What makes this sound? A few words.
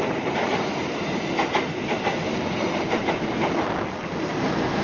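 train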